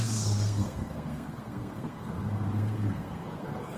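Motor and propeller of a radio-controlled Beaver floatplane model taxiing on the water. It is throttled in two short bursts: the first stops about a second in and the second comes at about two and a half seconds. A brief hiss sounds at the start. The bursts of power go with attempts at a left turn that the weak water rudder cannot manage.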